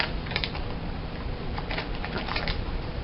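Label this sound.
plastic packaging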